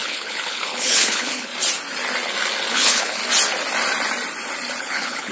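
Small toy tractor's little electric motor running as it drives across a stone tile floor, a steady whirring hiss with several short, louder rasps.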